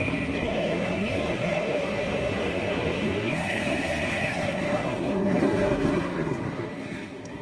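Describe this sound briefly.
Electric passenger trains running past close by.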